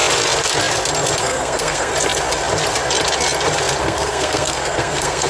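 Steady road and cabin rumble of a car driving on a wet highway, with many irregular sharp ticks of rain striking the windshield and body.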